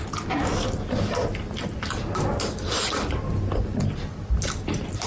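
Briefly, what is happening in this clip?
Close-up chewing and biting sounds of a person eating steamed momo dumplings dipped in jhol sauce, with many short sharp clicks and smacks scattered throughout.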